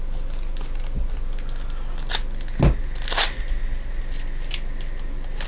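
Foil wrapper of a Bowman Chrome baseball card pack being torn open by hand, with crinkling and rustling and a thump on the table about two and a half seconds in, then a longer tear. Cards are handled near the end.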